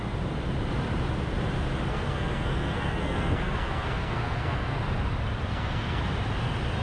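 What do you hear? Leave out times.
Steady road noise of riding in dense motorbike traffic: scooter engines and tyres running, with a constant low rumble.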